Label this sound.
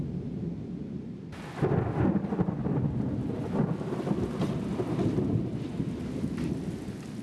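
thunder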